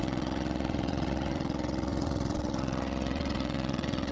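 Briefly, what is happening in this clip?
Engine of a motorised outrigger boat (bangka) running steadily while the boat is under way: a loud, even drone that holds its pitch throughout.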